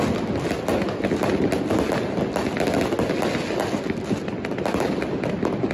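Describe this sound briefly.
Fireworks and firecrackers going off all around at once: a continuous dense crackle of bangs and pops.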